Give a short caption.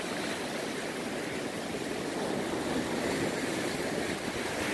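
Ocean surf breaking and washing over the shallows.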